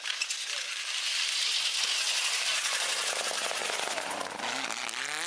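Mitsubishi Lancer Evolution rally car passing at speed on a snow stage, with a loud rush of tyres and thrown snow. Its turbocharged four-cylinder engine revs up with a rising, rapidly pulsing note in the second half.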